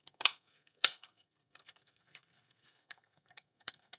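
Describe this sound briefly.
Plastic parts of a small handheld remote control being fitted back together by hand: scattered faint clicks and taps.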